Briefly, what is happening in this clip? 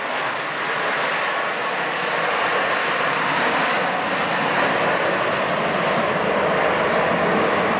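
Engines of a Boeing 777 airliner running at high power as it rolls down the runway: a steady jet roar that slowly grows louder.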